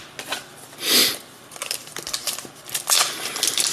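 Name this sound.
foil wrapper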